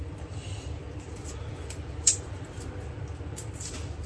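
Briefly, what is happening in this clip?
Kitchen knife chopping vegetables on a cutting board.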